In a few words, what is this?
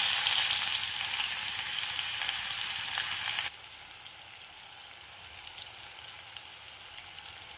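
frying food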